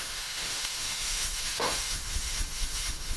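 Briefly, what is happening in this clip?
Fried rice sizzling in a hot wok as it is stir-fried with a wooden spatula. The spatula scrapes and knocks against the wok.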